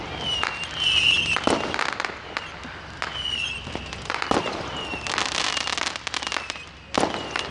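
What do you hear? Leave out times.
Consumer fireworks going off: irregular sharp bangs from small aerial shells, with bursts of fast crackling and short high whistles in between.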